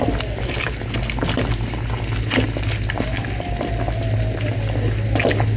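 Wooden spoon stirring a simmering pot of meat and dry fish in an enamelled pot, with scattered knocks of the spoon against the pot over a low steady hum. A faint drawn-out whine rises and falls in the background about halfway through.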